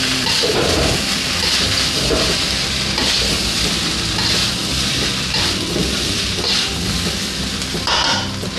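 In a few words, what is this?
wok stir-frying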